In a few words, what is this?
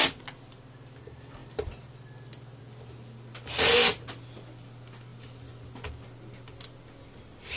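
cordless drill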